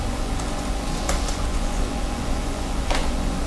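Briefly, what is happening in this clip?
Steady low electrical hum and fan-like drone from the recording setup.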